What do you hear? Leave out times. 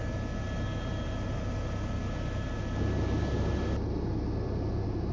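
Helicopter in flight heard from inside the cabin: a loud, steady low rotor drone with a thin high whine over it. The tone changes abruptly a few times.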